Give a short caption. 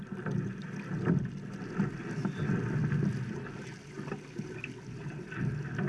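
Water splashing and sloshing around a drift boat's oar and hull, with wind buffeting the microphone.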